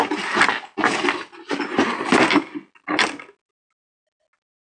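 Handling of a fabric bag and its shoulder strap: rustling with irregular clicks, the loudest a sharp click about two and a half seconds in, from the strap's metal clip and hardware. The sound stops abruptly about three and a half seconds in.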